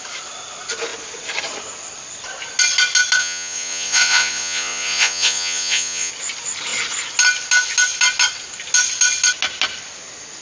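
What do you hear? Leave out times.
Steel mason's trowel scraping and tapping on stones and cement mortar as stones are laid in a wall.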